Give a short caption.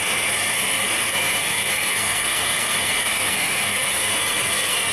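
Butane gas soldering iron hissing steadily while it is held on a joint to melt the solder.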